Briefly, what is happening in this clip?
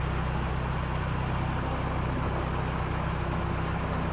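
Narrowboat engine running steadily at low speed, with a constant low hum.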